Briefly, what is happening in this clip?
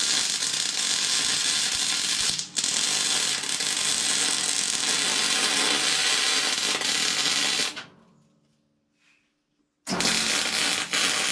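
MIG welding arc on steel tube, a steady crackling hiss.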